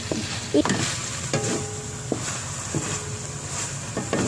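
Chicken sizzling as it sautés in a frying pan, stirred with a utensil that clicks and scrapes against the pan a few times.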